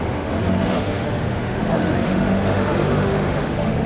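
Busy city street ambience: passersby talking close by over a steady hum of road traffic.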